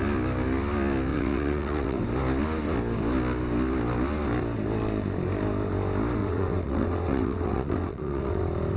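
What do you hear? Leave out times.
ATV engine running under way, its note rising and falling as the throttle is worked.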